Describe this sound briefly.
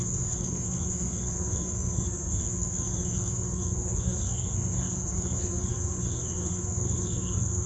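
Insects droning steadily at a high pitch.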